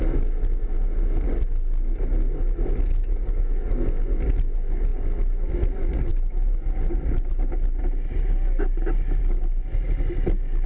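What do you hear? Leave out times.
Yamaha off-road vehicle's engine running steadily as it drives a rough dirt trail, with frequent short knocks and rattles over the bumps.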